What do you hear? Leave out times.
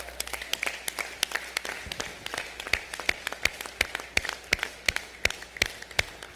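Crowd applauding.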